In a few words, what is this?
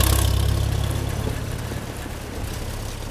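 tractor engine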